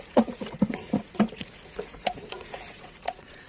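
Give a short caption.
A heap of live tengra catfish flopping and slapping against each other.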